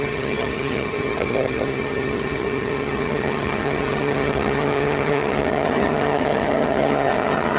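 A steady electrical hum, with a broad rush of noise swelling in over the second half.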